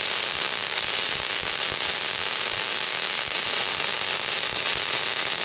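Flux-core wire-feed welding arc crackling steadily, with a few sharper pops standing out.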